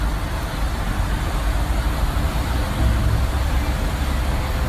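Steady city street noise: a low rumble of road traffic.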